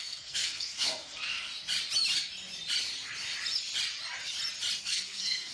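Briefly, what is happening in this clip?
Many birds in a bird shop chirping and squawking together, among them parrots such as conures, forming a dense, unbroken chatter of short shrill calls.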